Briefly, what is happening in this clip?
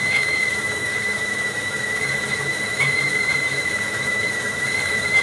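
Stovetop whistling kettle whistling at the boil: one steady, unbroken high whistle that holds its pitch with only a slight waver, the sign that the water has come to the boil.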